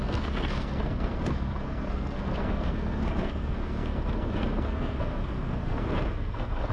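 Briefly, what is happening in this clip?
Motor scooter engine running while riding, with wind buffeting the microphone.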